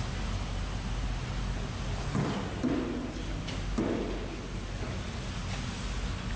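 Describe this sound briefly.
Steady background rumble and hiss.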